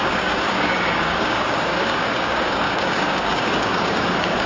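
Steady road noise of a kei van driving on a rain-soaked road, heard from inside the cabin: tyres hissing on wet asphalt over the engine and rain.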